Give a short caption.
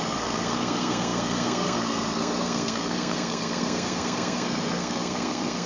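JCB 3DX backhoe loader's diesel engine running steadily while its front loader bucket pushes and levels heaped soil, its pitch wavering a little as the load changes.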